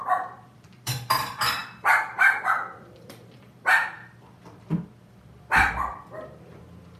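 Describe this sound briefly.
A dog barking repeatedly: about a dozen sharp barks, mostly in quick clusters of two or three.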